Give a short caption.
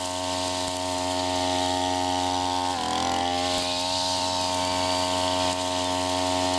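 Tabata 32 cc two-stroke backpack brush cutter running at high revs, its eight-line nylon head cutting tall grass.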